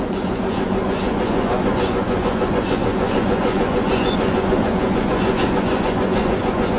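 Small diesel shunting locomotive's engine idling steadily as the locomotive is swung round on a hand-pushed turntable, with a few light clicks over it.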